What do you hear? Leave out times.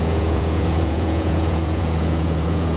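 Single-engine light aircraft's piston engine and propeller at takeoff power, heard inside the cockpit as a steady, loud drone, during the takeoff roll of a touch-and-go just after flaps up and carb heat off.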